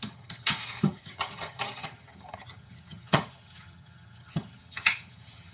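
Bench handling of pliers, short steel pins, a taped knife blade and wooden handle scales on a rubber-matted workbench: a quick run of light clicks and taps, then three sharper single knocks later on.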